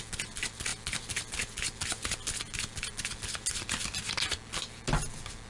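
A deck of cards being shuffled by hand: a fast, continuous run of small card clicks. It stops a little past four and a half seconds in with a single thump.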